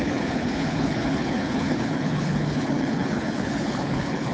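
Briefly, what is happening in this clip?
Tatra T3 tram running past along its street track: a steady rumble of wheels on the rails and motors.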